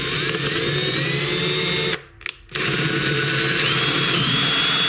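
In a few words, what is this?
power drill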